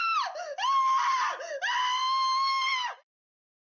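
High-pitched screaming in three long cries, each holding its pitch and then falling away at the end. The screaming cuts off suddenly just after three seconds in.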